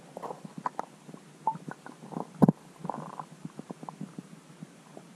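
Irregular soft clicks and knocks heard underwater through a camera housing. They come close together in the first half, with one sharp knock a little under two and a half seconds in.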